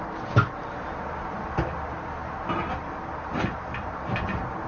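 Scattered knocks and clunks as a motorcycle swing arm is handled and offered up into the frame, the sharpest about half a second in and another about three and a half seconds in, over a steady background hiss.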